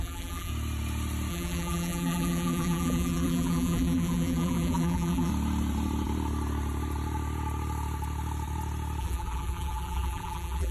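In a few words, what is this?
utv engine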